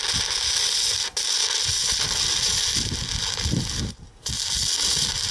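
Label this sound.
welding arc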